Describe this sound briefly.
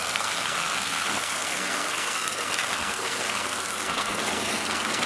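Tractor engine running under load while its hydraulic-mounted forestry chopper's rotor drum shreds Christmas trees and debris at ground level: a steady, loud mechanical din with no let-up.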